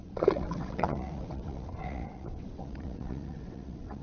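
A small fluke (summer flounder) released from the hook and hitting the sea surface with a splash about half a second in, with a smaller splash or slap about a second in, over steady wind and lapping water.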